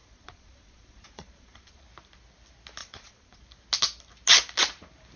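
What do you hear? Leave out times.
Security seal on a DVD case being picked at and torn off.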